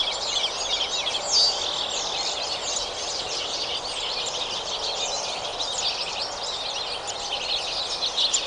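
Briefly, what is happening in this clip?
American goldfinches and house finches chirping and twittering at a seed feeder: many quick, high calls overlapping throughout, over faint steady background noise.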